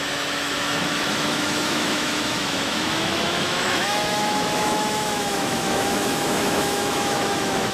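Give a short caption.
Bixler 3 RC plane's brushless electric motor and pusher propeller whining steadily in flight, heard from an onboard camera with heavy wind rush over the microphone.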